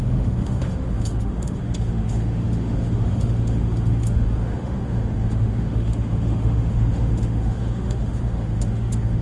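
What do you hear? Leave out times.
Engine and road noise inside a moving Ford's cabin: a steady low drone with road rumble, and small light clicks and rattles scattered throughout.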